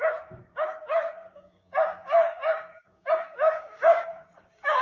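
Small dog barking repeatedly at a cat, sharp barks in quick runs of two or three. A louder, longer sound cuts in near the end.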